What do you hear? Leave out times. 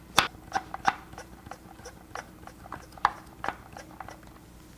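A plastic soda bottle being handled: irregular crinkles, taps and clicks of the plastic and its cap.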